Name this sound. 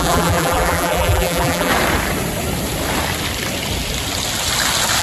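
ocean waves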